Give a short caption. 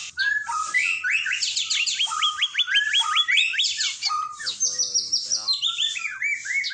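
White-rumped shama (murai batu), a caged songbird, singing without a break: a long, varied run of rapid trills, clear whistles and chattering phrases.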